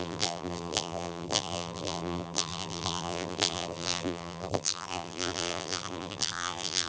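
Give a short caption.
Thick freezer frost crunching and crackling under gloved hands as it is dug and scraped from the walls of a chest freezer.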